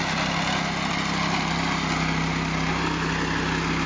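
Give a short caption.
Small petrol engine of a walk-behind chain trencher running steadily under load while its digging chain cuts a narrow trench through soil; a constant low engine hum throughout.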